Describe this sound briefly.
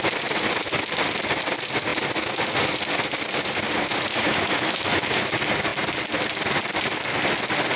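Heavy rain falling steadily: an even hiss with the close tapping of many drops.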